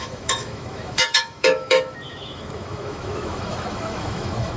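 Steady street traffic rumble, with a quick cluster of short, sharp ringing hits and toots about a second in.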